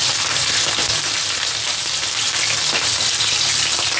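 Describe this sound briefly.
Pieces of yellowfin tuna frying in hot oil in a wok, a steady sizzle with sharp spitting crackles throughout.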